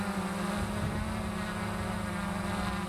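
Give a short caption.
Multirotor drone's electric motors and propellers running steadily in flight, heard from the camera mounted on the drone, a hum whose pitch wavers slightly as the rotors adjust.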